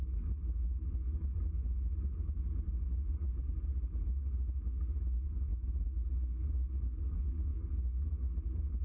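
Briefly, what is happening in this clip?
Steady, heavy low rumble of wind buffeting the microphone of a camera moving along a road, mixed with road noise.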